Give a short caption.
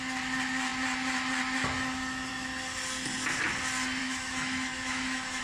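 Handheld electric hot-air gun running steadily, a motor hum with rushing air.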